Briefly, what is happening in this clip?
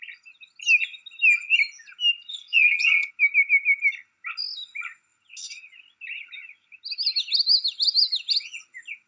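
Baltimore oriole calling: phrases of short whistled notes repeated with brief gaps.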